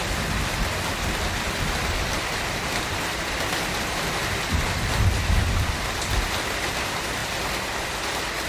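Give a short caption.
Steady rain with rolls of thunder.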